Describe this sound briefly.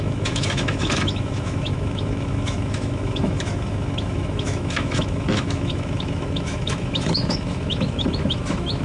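Steady hum of a computer fan running inside a still-air incubator, with a few faint peeps from newly hatched chicks and occasional sharp clicks.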